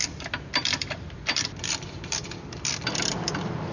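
Socket ratchet clicking in short strokes as it tightens the oil pan bolts, a quick uneven run of sharp clicks.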